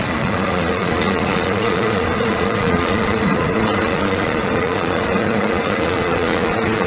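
Rail-mounted automatic feeding robot running with a steady mechanical hum. A higher steady whine joins about half a second in and stops near the end.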